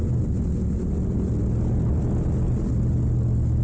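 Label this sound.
motorcycle engine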